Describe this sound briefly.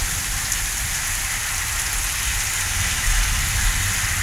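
Steady rain falling in a thunderstorm, an even hiss throughout.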